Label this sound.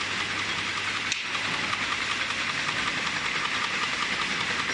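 ring making machine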